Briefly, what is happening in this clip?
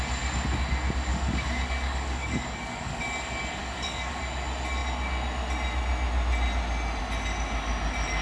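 EMD SD70 diesel locomotive's two-stroke V16 engine running with a deep steady rumble as the locomotive pulls a freight train slowly out.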